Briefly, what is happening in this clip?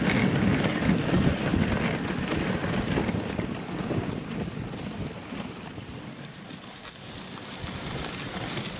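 A dog sled running over snow: a steady rush of the runners on the snow, mixed with wind on the microphone.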